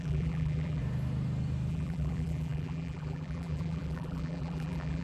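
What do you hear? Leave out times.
Street traffic.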